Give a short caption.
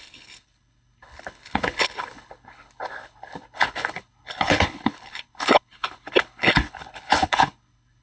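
Plastic shrink wrap being torn and crinkled off a cardboard card-deck box.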